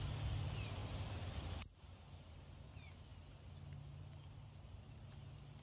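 Outdoor background: an even hiss over a low hum, ended by one sharp click about two seconds in. After the click a quieter steady hum continues, with a few faint bird chirps soon after.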